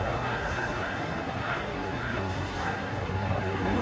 Aly., Ln., Tonghua St. - Walking in a small alley
Walking in a small alley, There are nearby temple festivals
Sony Hi-MD MZ-RH1 + Sony ECM-MS907